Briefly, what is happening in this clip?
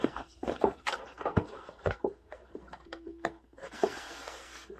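Cardboard headphone box being handled and opened by hand.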